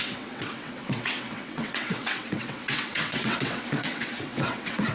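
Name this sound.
dog claws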